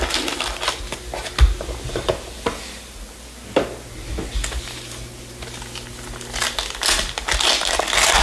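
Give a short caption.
Hands opening a box of baseball trading cards and a card pack: plastic wrapper crinkling and tearing, with cardboard and card-handling rustles.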